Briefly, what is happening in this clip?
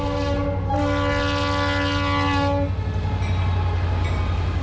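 Freight locomotive's air horn sounding the grade-crossing signal.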